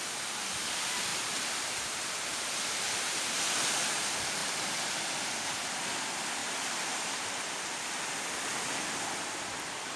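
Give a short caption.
Small waves washing onto a sandy beach: a steady rush that swells and eases slowly.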